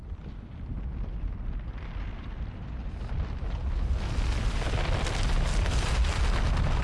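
Deep rumbling roar that builds steadily louder, gaining a hissing edge in its last few seconds.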